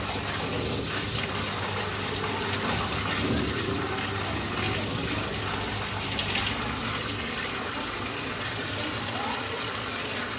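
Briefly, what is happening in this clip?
Water running steadily from a wall tap.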